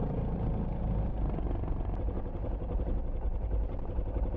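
Yamaha Serow single-cylinder dual-sport motorcycle being ridden, its engine running steadily under heavy wind noise on the microphone.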